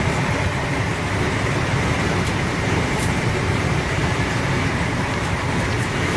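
Steady low rumble of a Mark 3 passenger coach running at speed, its wheels and bogies on the track, heard from inside the carriage.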